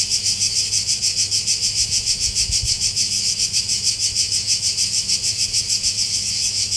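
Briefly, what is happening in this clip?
A steady, dense chorus of cicadas buzzing in the trees, a fast pulsing high buzz that does not let up, over a faint low rumble.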